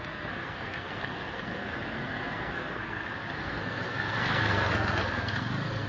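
Steady outdoor noise with a vehicle engine running, growing louder for about a second some four seconds in.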